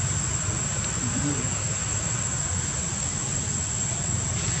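Insects shrilling in one steady, unbroken high-pitched tone, over a low steady rumble.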